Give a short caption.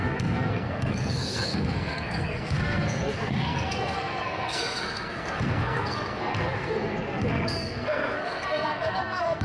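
Live basketball game in a large gym: a ball bouncing on a hardwood court, running feet and girls' and coaches' voices shouting, echoing in the hall.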